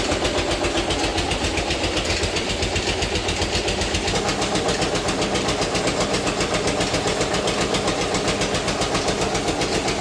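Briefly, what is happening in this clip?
Stationary diesel engine running steadily with a fast, even beat, driving a mustard oil expeller by flat belt.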